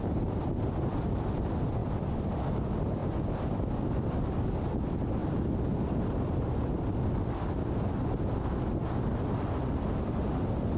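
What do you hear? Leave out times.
Steady road noise of a car driving: an even, low rumble of tyres and wind, with wind buffeting the microphone.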